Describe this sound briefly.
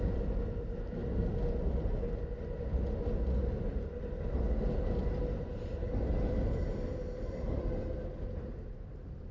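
Loud steady rumble of a large passing vehicle.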